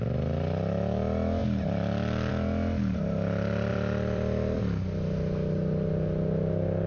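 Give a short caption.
Yamaha MT-07's parallel-twin engine through an M4 aftermarket exhaust while riding, holding a steady pitch with a few brief dips.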